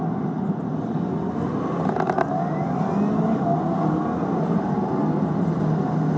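Car cabin noise while driving slowly in city traffic: steady engine and road rumble, heard from inside the car. A short rattle of clicks comes about one and a half seconds in.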